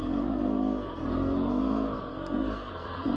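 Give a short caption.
GasGas EC 300 two-stroke enduro motorcycle under way on a dirt trail, its engine note wavering with the throttle.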